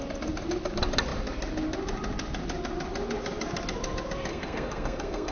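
INB8150 channel letter CNC bending machine running as it feeds and bends a metal letter strip: its motors whine at a pitch that keeps sliding up and down, with sharp clicks from the feed and bending head, two of them louder about a second in.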